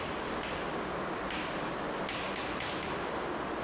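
Chalk writing on a chalkboard: several sharp taps and strokes of the chalk over a steady background hiss.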